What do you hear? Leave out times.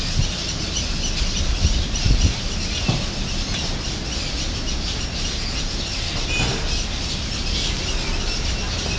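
Many birds calling at once in the trees, a continuous high-pitched din of overlapping calls, over a steady low rumble.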